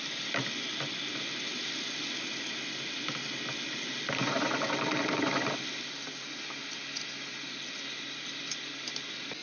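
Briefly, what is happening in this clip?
Chicken spring rolls shallow-frying in hot oil in a pan: a steady sizzle with scattered pops and crackles from the oil.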